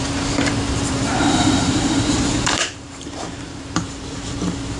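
Soft rubbing of a solvent-dampened cloth on a camera's leatherette, with a few sharp clicks and taps as the metal camera body is handled, the loudest about two and a half seconds in.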